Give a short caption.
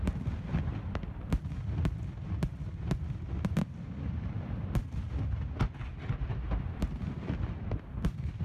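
A fireworks display with aerial shells bursting in quick succession.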